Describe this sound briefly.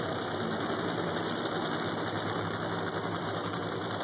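Drag-race car engines idling at the starting line: a steady, unbroken engine sound with no launch or rev-up.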